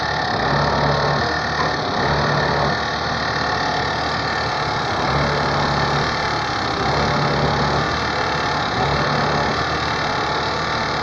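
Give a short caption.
Overlock (serger) sewing machine running steadily while fabric is fed through to stitch a picot edge.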